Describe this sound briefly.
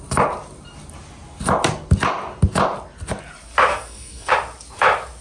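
Knife chopping food on a cutting board.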